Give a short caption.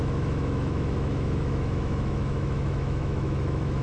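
Helicopter running steadily: a loud, even drone with a strong low hum and several steady tones above it.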